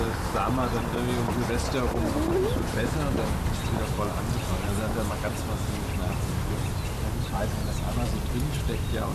Kiedrich, Deutschland - Gespräch am Parkplatz
Parkplatz Bitter-Eiche
Germany, 20 January 2019, ~16:00